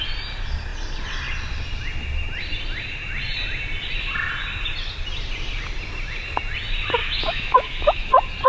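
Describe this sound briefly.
Wild turkey gobbler gobbling close by.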